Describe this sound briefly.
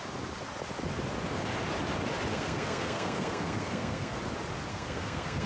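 Surf breaking and washing on a pebble beach, with wind buffeting the microphone.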